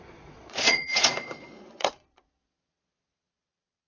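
Two sharp mechanical clacks about a second in, with a short metallic ring after them, then a single click; the sound then cuts off abruptly.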